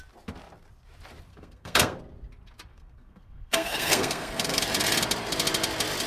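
A cab door of a Piaggio Ape three-wheeler slams shut about one and a half seconds in, then its engine starts about three and a half seconds in and runs steadily.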